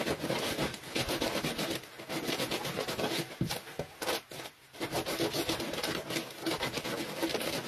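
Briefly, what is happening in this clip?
Soapy clothing scrubbed by hand against the ridged washboard of a concrete laundry sink: wet rubbing and squishing in stretches, with quieter pauses in between.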